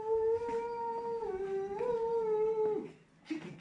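A person's long, howl-like vocal call held at one steady pitch. It drops a step about halfway through, rises back and stops abruptly about three seconds in.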